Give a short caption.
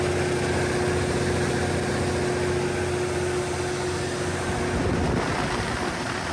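The John Deere 6068HFG85 six-cylinder diesel engine of an MTU DS180 generator set running steadily at constant speed.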